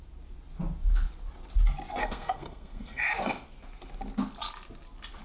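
Hands kneading bead-filled slime in a glass bowl: irregular wet squelches with clicks and knocks against the glass, and a dull thump about one and a half seconds in.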